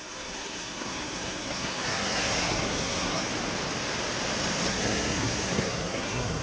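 Small ocean waves breaking and washing up over a sandy shore: a steady surf hiss that builds over the first couple of seconds and holds. Wind rumbles on the microphone.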